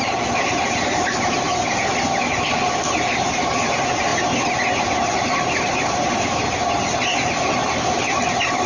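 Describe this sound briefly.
A large flock of broiler chickens in a closed shed: many short, overlapping peeps and clucks over a steady machine hum.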